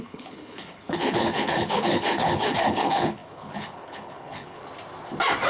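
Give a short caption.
Hand tenon saw cutting wood in fast, even push-and-pull strokes, in two long runs with a pause between. Two sharp knocks and a short scrape come before the sawing starts.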